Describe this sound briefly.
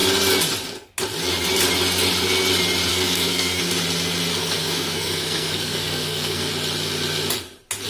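Electric mixer grinder running with cashews and melon seeds in its small stainless-steel jar, grinding them to a fine powder.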